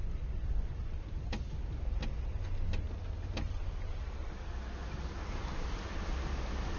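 A car's engine and cabin rumble, with a few sharp ticks in the first half. From about four and a half seconds in, a rising hiss of water as the car drives through the flooded road.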